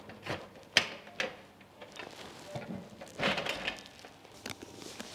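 Small shoe locker door clicking open and a boot being put inside: a few sharp clicks and knocks, the loudest about half a second in, then a longer clatter and rustle about three seconds in.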